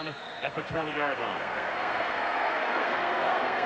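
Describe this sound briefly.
Large stadium crowd cheering steadily in a sustained ovation for the home team's defense after a stopped run.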